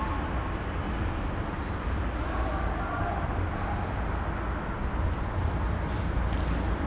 Berlin Wall of Sound, Potsdam Griebnitzsee under railway bridge, August-Bebel-Strasse 120909